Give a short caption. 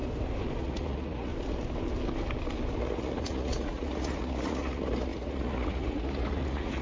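Mountain bike rolling fast over a loose gravel track: a steady rumble of tyres on stones, with scattered clicks and rattles from the bike.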